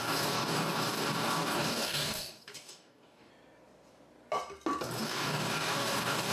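Cuisinart electric blade spice and nut grinder grinding peppercorns and rosemary leaves in pulses: a steady whirring motor that winds down about two seconds in, a pause with a few light clicks from the lid, then whirring again from about four and a half seconds in.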